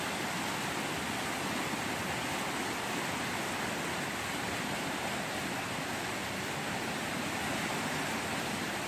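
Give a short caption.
The Rappahannock River in flood, churning brown whitewater rushing through rapids over rocks in a steady, loud rush.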